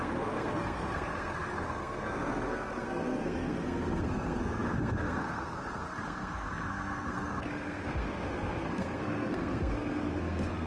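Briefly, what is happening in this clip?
John Deere irrigation power-unit engine running just after starting, driving the well pump through a PTO shaft.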